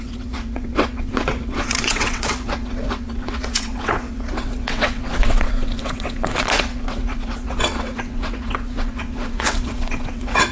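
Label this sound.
chewing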